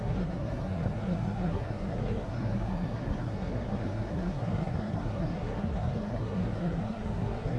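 Steady flight-deck noise of an Airbus A220 on final approach, gear down and landing flaps set: a constant low rumble of airflow and engines.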